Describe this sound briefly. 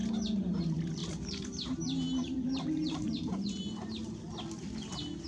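Chickens clucking around a rural yard, with small birds chirping throughout.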